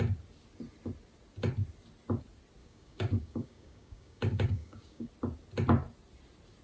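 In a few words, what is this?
clicks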